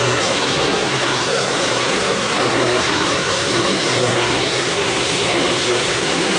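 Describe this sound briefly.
Pulling tractor's engine running flat out under load on a pull.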